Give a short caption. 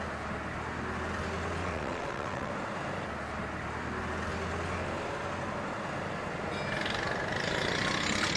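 Steady roadside traffic noise.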